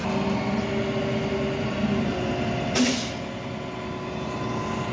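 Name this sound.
tow truck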